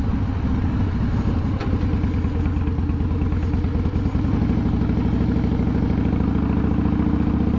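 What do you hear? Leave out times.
Harley-Davidson V-twin motorcycle engine running steadily while the bike is ridden.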